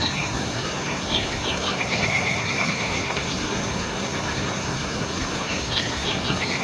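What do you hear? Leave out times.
A waterfall's steady rush of falling water.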